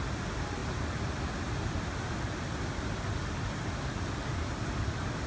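Iguaçu Falls pouring into its mist-filled gorge at close range: a loud, steady, unbroken rush of falling water, heavy at the low end.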